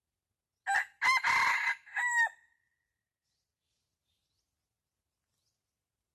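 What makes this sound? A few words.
rooster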